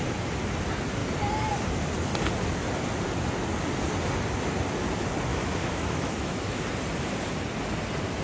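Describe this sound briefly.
Ocean surf breaking on the reef and washing against the rocks, a steady rushing noise.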